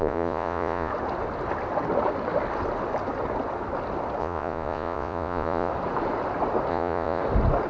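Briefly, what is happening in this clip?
Sea water surging and washing among shoreline rocks, a steady splashing wash.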